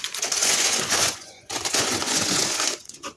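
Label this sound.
paper packing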